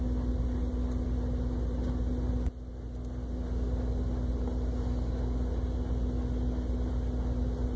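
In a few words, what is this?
hum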